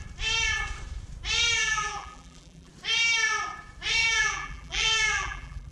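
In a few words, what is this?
cat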